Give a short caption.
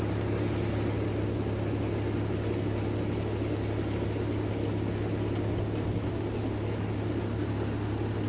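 John Deere 5310 tractor's three-cylinder diesel engine running steadily under load, driving a PTO-powered rotavator that churns soil and banana trash. A short clatter comes late on.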